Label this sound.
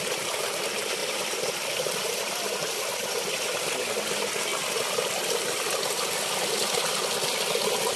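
running water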